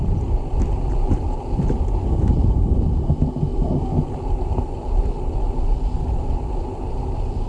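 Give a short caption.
Wind buffeting the camera microphone, a loud, steady low rumble.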